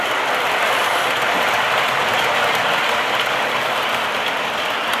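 Hornby OO gauge Class 60 model train hauling tank wagons, running steadily round a curve of track: a continuous light rattling hiss of small wheels on the rails, swelling a little as the wagons pass close and easing slightly near the end.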